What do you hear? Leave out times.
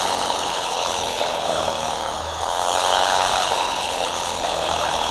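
Electric carving knife running as its blades saw through a braided challah loaf.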